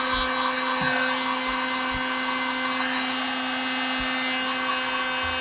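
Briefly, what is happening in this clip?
Handheld electric heat gun switched on and running steadily: a steady motor hum under the rush of its blown air.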